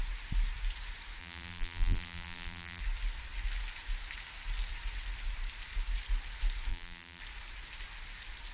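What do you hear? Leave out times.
Thunderstorm rain falling steadily, an even hiss, with a few sharp ticks of drops striking something close.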